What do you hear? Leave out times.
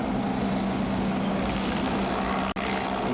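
Westland Wasp HAS1 helicopter in flight: a steady drone of its Rolls-Royce Nimbus turboshaft and rotor.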